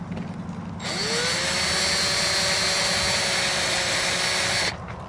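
Cordless drill driving a screw into a Minn Kota trolling motor's head housing. The motor spins up with a short rising whine about half a second in, runs steadily for about four seconds, then stops abruptly.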